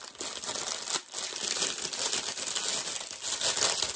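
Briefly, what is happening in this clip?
Clear plastic packaging crinkling and rustling as it is handled, with a few short knocks among the rustle.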